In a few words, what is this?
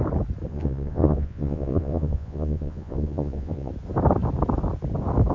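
wind noise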